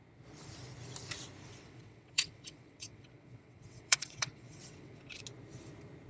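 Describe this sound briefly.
Rustling and a string of sharp clicks from something being handled close to the microphone.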